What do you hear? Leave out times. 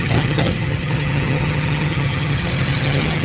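JCB backhoe loader's diesel engine running as the machine works its front loader bucket, the engine note stepping up and down as the revs change.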